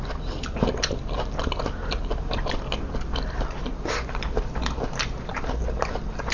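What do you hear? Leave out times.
Close-miked chewing and eating: wet mouth sounds and soft crunching of food, with many short sharp clicks scattered throughout.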